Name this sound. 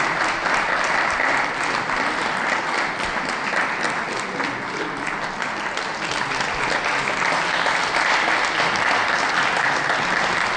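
applause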